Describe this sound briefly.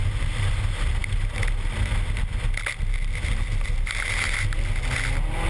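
Wind buffeting a car-mounted microphone over the turbocharged 3S-GTE four-cylinder engine of a Toyota RAV4, its revs rising and falling several times as it drives through slush.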